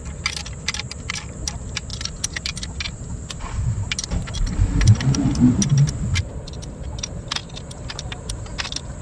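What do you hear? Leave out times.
Sped-up metallic clinks and clicks of a combination wrench turning bolts on an outboard lower unit, with a steady high insect buzz.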